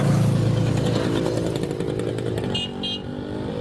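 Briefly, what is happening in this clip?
Water splashing and churning from a dense crowd of fish thrashing at the surface.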